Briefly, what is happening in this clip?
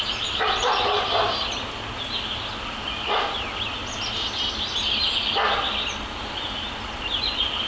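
Outdoor forest ambience.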